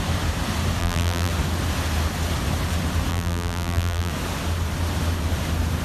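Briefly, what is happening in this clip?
Nuclear icebreaker's hull pushing through sea ice, a steady churning noise with a strong low hum underneath.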